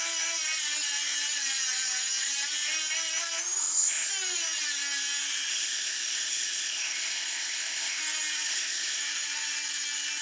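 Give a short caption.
Handheld rotary tool grinding a steel knife blank with a small grinding stone: a steady high motor whine with a grinding hiss.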